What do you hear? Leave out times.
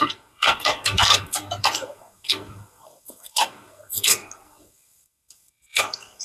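Scattered sharp clicks and taps of chopsticks and a spoon against porcelain bowls, with the mouth sounds of eating.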